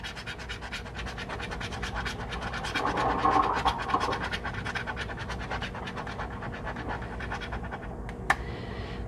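A coin scratching the coating off a lottery scratch-off ticket in rapid, repeated strokes, loudest about three and a half seconds in, with a single sharp tick near the end.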